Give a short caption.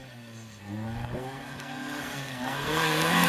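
Opel Corsa rally car's engine revving hard as it accelerates through the gears.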